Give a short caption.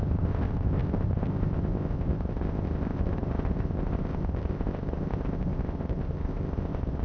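Wind buffeting hard on the microphone of a motorcycle rider's camera while riding at speed, with the motorcycle's engine running underneath.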